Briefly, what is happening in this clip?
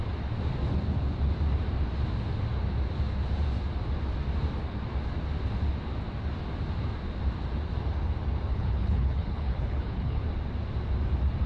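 Steady, heavy rumble of an electric commuter train running at speed, heard from inside the car, as its wheels roll over the rails of a steel truss bridge.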